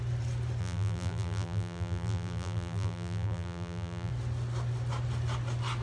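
Knife slicing through raw pork belly on a plastic cutting board: a string of short cutting and scraping sounds, coming thicker near the end. A steady low hum runs under it.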